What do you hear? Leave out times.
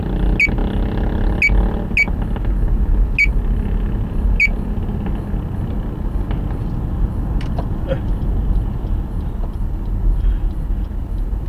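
Inside a moving car: steady low engine and road rumble, broken by sharp, short ticks at irregular intervals.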